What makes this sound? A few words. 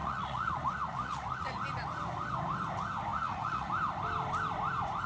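siren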